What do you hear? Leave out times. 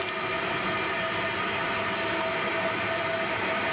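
LSWR M7 class 0-4-4 tank engine's train approaching.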